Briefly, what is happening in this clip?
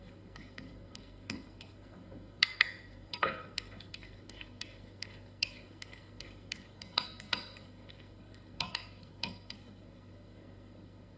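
Metal spoon clinking and scraping against a glass mixing bowl while stirring mashed egg yolk filling, in irregular clinks.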